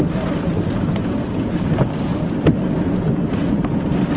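Heavy wind-driven rain from a rain-wrapped tornado beating on a moving vehicle, heard from inside the cabin along with the vehicle's road noise. It is a steady low rumble with four sharp knocks.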